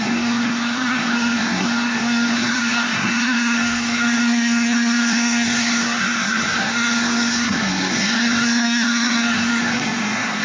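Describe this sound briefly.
A steady mechanical hum at one constant pitch, like an engine running at a fixed speed.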